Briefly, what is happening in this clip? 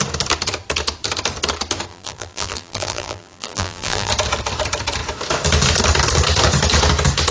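Typing on the keyboard of an AlphaSmart Neo2 portable word processor: quick runs of key clicks broken by brief pauses.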